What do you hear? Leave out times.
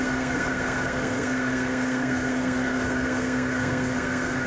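Meitetsu 6800 series electric train running.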